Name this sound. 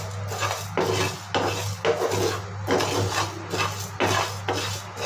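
pan stirring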